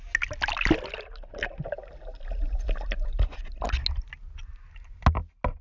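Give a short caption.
Lake water sloshing and splashing right at a GoPro's microphone as a swimmer moves through the water.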